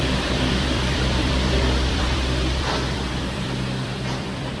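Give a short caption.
Steady low mechanical hum of cable car station machinery.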